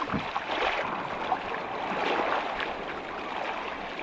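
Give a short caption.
Marsh water sloshing and splashing irregularly as a person wades through it.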